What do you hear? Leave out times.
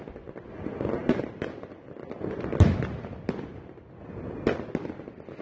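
Fireworks going off: a dense run of aerial shell and firecracker bangs at irregular intervals, with a constant din of further explosions in between.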